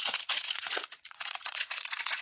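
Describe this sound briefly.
Plastic candy wrappers crinkling and tearing in bursts with pauses between as sweets are handled and unwrapped.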